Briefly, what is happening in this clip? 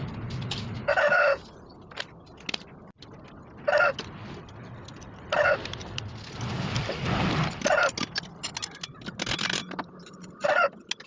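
Metal clinks, clatters and scrapes of hands and a screwdriver working on a scooter's CVT centrifugal clutch assembly, in uneven bursts.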